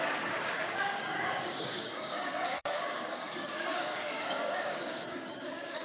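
Spectator crowd noise in a gymnasium, many voices talking and calling out at once, with a basketball being dribbled on the hardwood court. The sound cuts out for an instant about halfway through.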